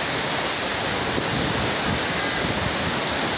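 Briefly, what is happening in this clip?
A waterfall and the water pouring down a concrete spillway below it: a steady, even rush of falling and running water.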